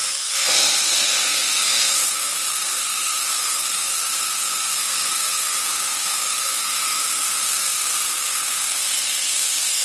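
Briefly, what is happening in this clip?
Central Machinery 20-pound portable sandblaster hissing steadily as compressed air and blasting media stream from the hand nozzle onto a rusty steel bar, stripping rust and old paint down to bare metal.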